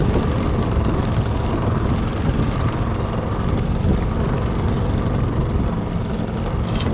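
Small boat's outboard motor running steadily, a low rumble with a few faint steady tones over it. A sharp knock near the end.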